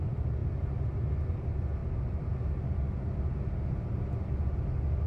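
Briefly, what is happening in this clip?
Inside a 2010 New Flyer DE60LF hybrid articulated bus under way, with its Cummins ISL diesel and Allison hybrid drive: a steady low rumble mixed with road noise.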